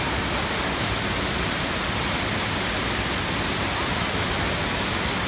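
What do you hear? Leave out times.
Steady, unbroken rush of a large waterfall, heard close to its foot.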